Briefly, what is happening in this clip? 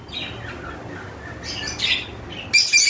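Peach-faced lovebirds chirping continuously in quick high notes.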